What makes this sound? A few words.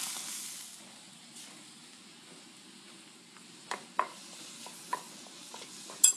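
frying pan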